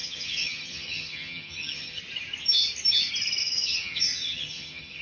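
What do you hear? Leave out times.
Dawn chorus: several songbirds singing and chirping over one another, with trills and short repeated phrases.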